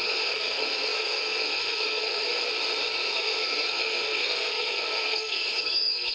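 Shortwave radio static: a steady rushing hiss from the HP 8920A service monitor's receiver speaker, with no signal readable. About five seconds in the noise changes and faint wavering tones begin to come through.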